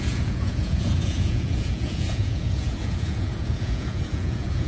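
Freight train tank cars rolling past close by: a steady low rumble of steel wheels on rail.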